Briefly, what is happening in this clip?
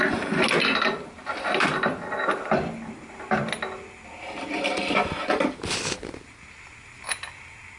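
Metal gas control valve of a gas boiler burner being handled by hand: clusters of knocks, scrapes and rattles as it is lifted and moved.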